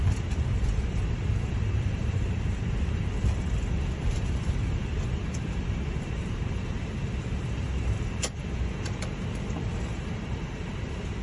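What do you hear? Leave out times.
Airbus A320 cockpit during the landing rollout: a steady low rumble of the airliner rolling down the runway that slowly fades as it decelerates.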